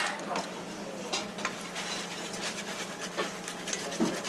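Food sizzling in a frying pan while a utensil stirs it, with repeated short clinks and scrapes against the metal, over a low steady hum.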